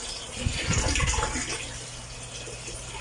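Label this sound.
water hose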